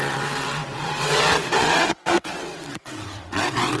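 Monster truck engine revving hard, its pitch rising and falling, with sudden brief cut-outs a little after two seconds in and again at about three seconds as the throttle snaps shut.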